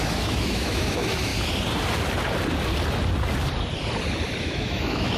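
Steady rush of flowing river water and a distant waterfall, with wind rumbling on the microphone.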